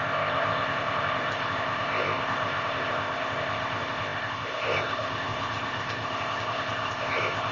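Vertical milling machine running steadily with an even motor hum while a twist drill bores a pilot hole into a solid aluminum block, with a few faint ticks.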